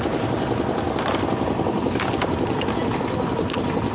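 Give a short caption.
Steady engine drone with wind on the microphone, and a few light clicks scattered through it.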